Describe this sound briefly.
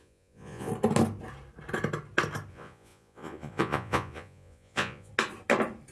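Scissors snipping through folded knit fabric in a string of short, irregularly spaced snips, cutting a rounded edge.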